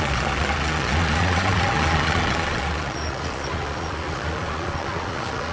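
Vintage bus engine idling at the kerb, a steady low rumble that eases a little about halfway through.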